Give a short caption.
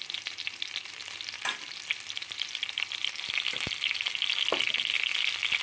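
Whole peeled pointed gourds (potol) frying in hot oil in a kadai.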